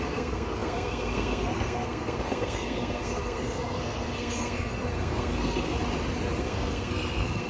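Freight train of enclosed autorack cars rolling past: a steady rumble and rattle of steel wheels on the rails, with a few brief high wheel squeals.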